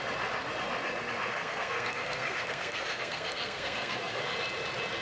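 O-scale three-rail model trains running on the layout's track: a steady whir and clatter of wheels and motors, with a passenger train passing close by in the second half.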